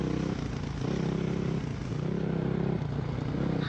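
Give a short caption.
Motocross bike engine heard from on board the bike.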